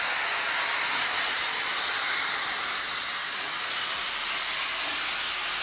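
Great Western saddle-tank steam locomotive No. 813 venting steam from its cylinder drain cocks, low at the front end: a loud, steady hiss.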